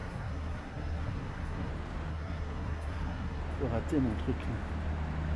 Gare De Vaise, Lyon, France - Gare aux oreilles !
PAS - Parcours Audoi Sensible, écouter la gare, dedans/dehors
Soundwalk, listening to Station, indoor, outdoor.